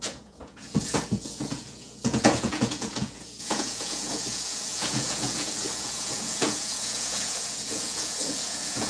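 Knocks and clatter of kitchen things being handled, then a steady hiss from about three and a half seconds in that cuts off suddenly near the end.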